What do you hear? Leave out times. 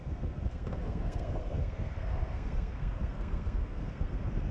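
Strong wind buffeting the microphone over the steady rumble of longboard wheels rolling fast on asphalt.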